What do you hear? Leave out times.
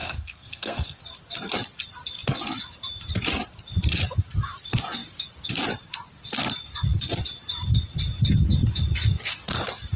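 Long-handled hoe chopping into dry soil, digging a planting hole.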